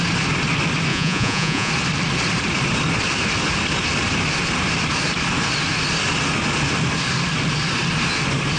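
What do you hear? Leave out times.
A car driving at steady speed: a constant low engine hum under tyre and wind noise.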